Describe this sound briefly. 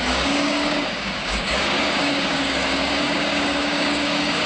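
Mitsubishi Colt Diesel truck's diesel engine straining under load as the truck pushes through thick mud, its note rising and falling steadily.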